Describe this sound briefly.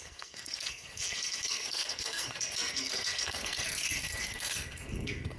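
A mustang mare moving about inside a horse trailer.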